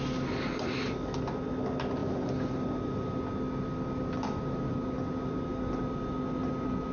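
A few soft clicks of the control-panel buttons on a DeLonghi ECAM22.360.S coffee machine being pressed to scroll through its menu, spaced a second or more apart, over a steady faint hum.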